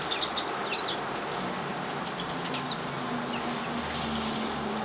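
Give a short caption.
Small finches, pine siskins and goldfinches, giving short, high chirps again and again over a steady low background hum.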